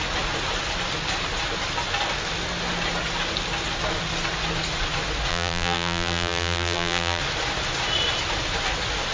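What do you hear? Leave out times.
Steady rain falling on the leaves of a dense shrub, with a fine patter of individual drops.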